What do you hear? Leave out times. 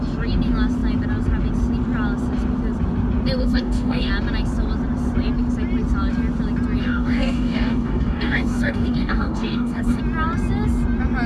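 Road and engine noise inside a moving car's cabin: a steady low rumble with a constant hum, with voices talking over it.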